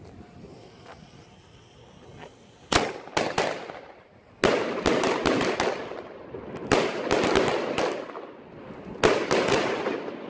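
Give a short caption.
Evolution Fairytail 6 firework cake firing.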